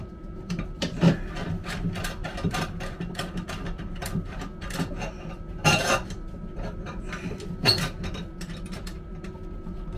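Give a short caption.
Irregular clicks and knocks of hand work on a train toilet's vacuum breaker as its diaphragm assembly is reseated on the studs, with a few sharper knocks, over a steady low hum.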